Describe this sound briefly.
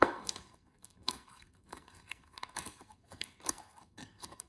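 Hands squishing, stretching and pressing soft clay and slime, with crackling, crinkling and clicking from clear plastic piping-bag containers being handled.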